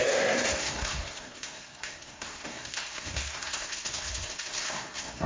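Dogs' claws clicking irregularly on a hardwood floor as several dogs move about.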